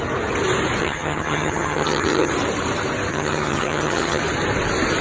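Steady, even wash of water noise in an indoor swimming pool: splashing from swimmers and water lapping at the pool edge, with faint voices mixed in.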